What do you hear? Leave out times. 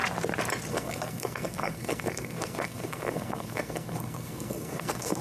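Close-miked chewing of seared bonito and rice.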